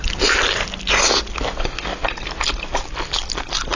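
Close-miked biting and chewing of braised pork knuckle: two loud bites into the skin and meat, about half a second and just over a second in, then a quick run of smacking clicks as it is chewed.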